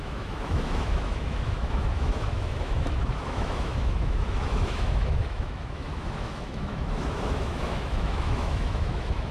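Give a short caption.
Wind buffeting the microphone on a sailing yacht under way in a fresh breeze.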